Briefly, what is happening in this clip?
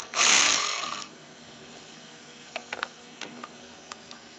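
Cordless power ratchet running in bursts as it spins out the rear brake caliper bracket bolts.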